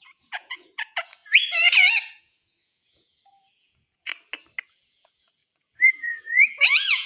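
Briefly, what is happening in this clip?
Indian ringneck parakeet making whistled calls in several short bouts, each gliding up and down in pitch.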